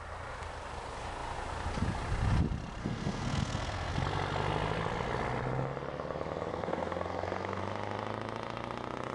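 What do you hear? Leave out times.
Scania R580 truck with a livestock trailer driving by, its V8 diesel engine running with a low hum whose pitch shifts as it approaches and passes, over steady road and tyre rush.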